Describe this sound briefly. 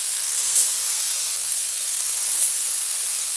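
Paint spray gun spraying a first coat of primer onto a pickup truck body.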